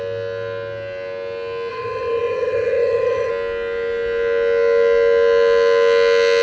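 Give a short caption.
Federal Signal Thunderbolt 1003A outdoor warning siren sounding a steady, unchanging tone, the three-minute Alert signal of a tornado drill. Its rotating horn sweeps round.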